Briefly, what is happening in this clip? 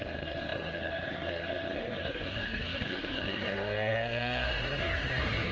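RDM Piaggio 79cc engine on a motorized bicycle running under way.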